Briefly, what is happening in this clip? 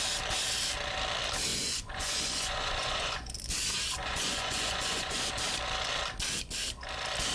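Iwata Eclipse airbrush spraying paint onto a fishing lure: hissing air switched on and off in many short bursts by the trigger, with a thin whistle riding on the hiss.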